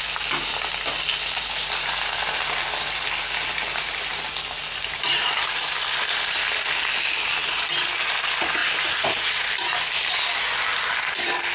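Raw chicken pieces sizzling in hot mustard oil in an iron kadhai, a steady frying hiss. From about four and a half seconds in, a perforated metal spoon stirring them clacks and scrapes against the iron several times.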